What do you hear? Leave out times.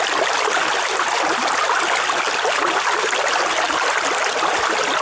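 Shallow stream running over stones and under the edge of shore ice: a steady rush of water with many small splashes and bubble pops.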